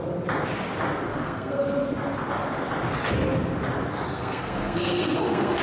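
Table tennis play: a run of sharp, irregular clicks as the plastic balls strike the bats and bounce on the table, in a hall with voices in the background.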